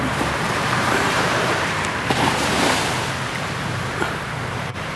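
Steady wash of small waves lapping on a beach, with some wind noise on the microphone.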